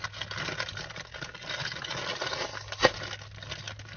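A Takis Blue Heat tortilla-chip bag being pulled open by hand: continuous crinkling of the plastic bag, with one sharp pop about three seconds in as the seal gives way.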